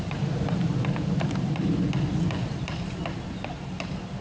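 A hatchet's back hammering a wooden stake into the ground: sharp, slightly ringing knocks at about three a second, over a low steady hum.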